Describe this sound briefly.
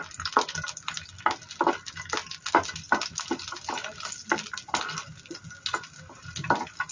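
Garlic cloves and dried red chillies frying in hot mustard oil in a pan, with many quick irregular pops, while a spatula stirs them and scrapes the pan.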